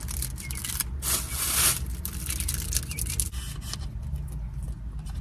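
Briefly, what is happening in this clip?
Crinkling and tearing of a drink's packaging as it is opened, with many sharp clicks.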